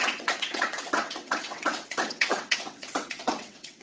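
A small group applauding, many hands clapping unevenly, dying away just before the end.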